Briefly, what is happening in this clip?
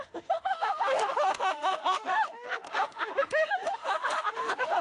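People laughing loudly and without a break, in rapid, high-pitched ha-ha-ha bursts.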